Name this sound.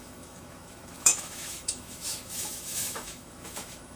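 rooster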